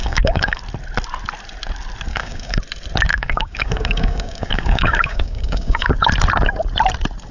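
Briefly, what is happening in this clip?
Underwater sound picked up by a spearfisher's camera: water gurgling and sloshing around the housing over a low rumble, with many scattered sharp clicks.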